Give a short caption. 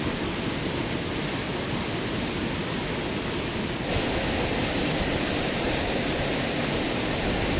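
Steady rushing noise of a forest waterfall, with the hiss of a lit gas canister camping stove.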